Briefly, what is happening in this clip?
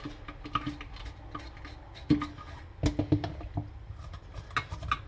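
Knife blade scraping the scales off a sea bream in a stainless steel sink: a quick, irregular run of scratchy clicks.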